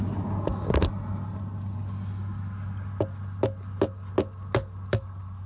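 A raw egg tapped six times against a hard edge, about three taps a second, to crack its shell, after a few light handling clicks.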